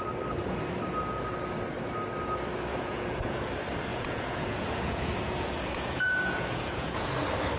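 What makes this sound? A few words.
traffic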